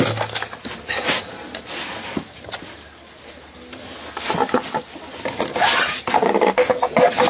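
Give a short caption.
Handling noises from a plastic drink bottle and a metal tray.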